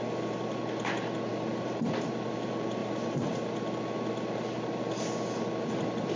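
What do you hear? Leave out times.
A few scattered knocks and bumps.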